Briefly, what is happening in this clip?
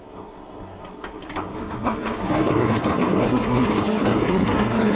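Shvetsov ASh-82T 14-cylinder radial engine of an Ilyushin Il-14 being started, heard from the cockpit.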